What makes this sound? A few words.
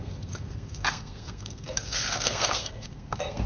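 paper wrapping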